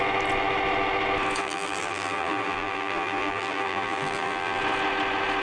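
Small electric chocolate fountain's motor running with a steady hum, a little quieter from about one and a half seconds in.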